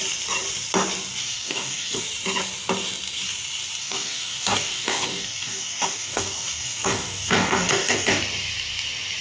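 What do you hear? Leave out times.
Shredded cabbage and green chilli sizzling in hot oil in a frying pan as they are stirred, with irregular scrapes and clicks of the stirring utensil against the pan.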